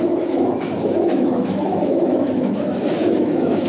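Domestic pigeons cooing, low and continuous.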